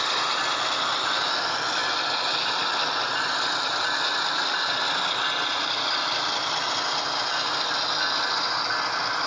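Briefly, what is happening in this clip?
HO scale Athearn Genesis GE ES44DC model locomotives running on track: a steady mechanical whir of motors, gears and wheels, with the DCC sound decoder's diesel engine sound from small onboard speakers.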